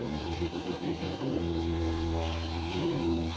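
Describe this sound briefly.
A Makita electric power tool, a hammer drill or breaker, chiselling out concrete blockwork and mortar.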